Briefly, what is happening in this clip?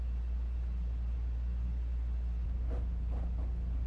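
Steady low background hum at an even level.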